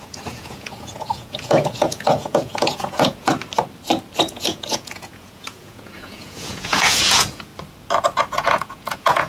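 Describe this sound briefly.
Small screwdriver backing screws out of a 2012 MacBook Pro's aluminium bottom case: bursts of fast little clicks and scraping, metal on metal.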